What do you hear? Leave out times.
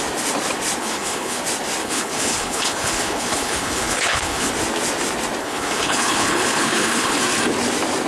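Small paint roller rolling wet paint onto a boat's hull side, a soft rubbing swish repeated stroke after stroke.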